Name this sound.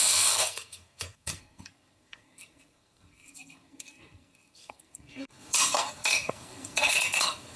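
spice grinder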